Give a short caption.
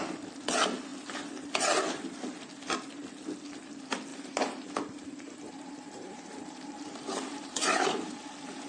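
A spoon stirring a tomato and chicken masala in a metal pot, scraping and knocking against the pan in repeated bursts, with a light sizzle of frying.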